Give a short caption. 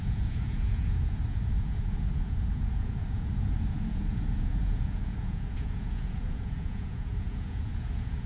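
Steady low rumble of outdoor city ambience, with road traffic passing.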